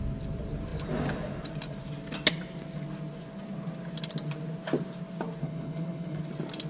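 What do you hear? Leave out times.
Socket ratchet clicking and metal tools clinking while a fastener is worked under the car's oil filter area, with a steady faint hum.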